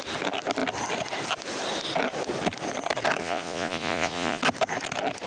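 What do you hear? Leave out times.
Fast, muddy floodwater rushing and splashing against a plastic kayak, with many scrapes and knocks throughout.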